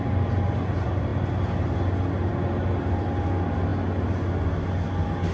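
Hydraulic elevator running, with a steady low hum from its pump motor.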